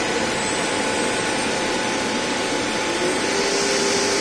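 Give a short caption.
Spindle motor of a newly built CNC machine, run from a variable frequency drive, at its first start.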